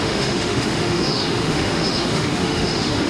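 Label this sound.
sewing machine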